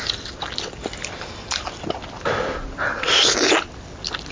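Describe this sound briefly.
Close-miked eating sounds: chewing and biting into crunchy fried chicken, with a run of wet mouth clicks, broken by several loud slurps of glass noodles and tteokbokki in spicy sauce.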